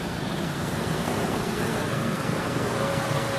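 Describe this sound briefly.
Street traffic.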